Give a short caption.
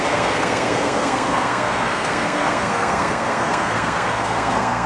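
Steady road traffic passing close by: car and bus engines and tyre noise.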